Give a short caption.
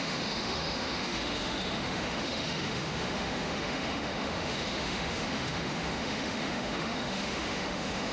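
R68 subway train pulling out of an underground station, its cars rolling past with a steady loud rumble of steel wheels on rail and short high wheel squeals now and then.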